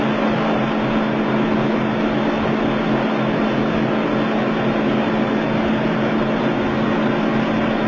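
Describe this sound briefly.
A boat's engine running steadily, a constant hum under a loud, even rushing noise.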